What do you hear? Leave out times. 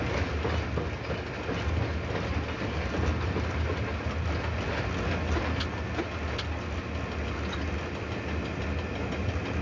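Cab sound of an X class diesel-electric locomotive under way: a steady low engine rumble with wheels clicking over rail joints and pointwork.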